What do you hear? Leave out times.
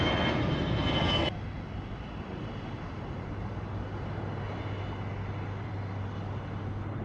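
Jet airliner engines loud overhead as it climbs out.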